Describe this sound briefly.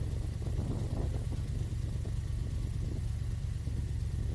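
Airboat engine and caged propeller running at a steady low throttle.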